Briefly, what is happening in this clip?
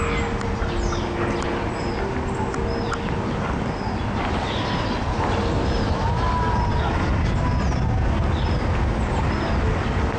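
Outdoor ambience: small birds chirping over and over, with a low wind rumble on the microphone and a few faint sharp clicks.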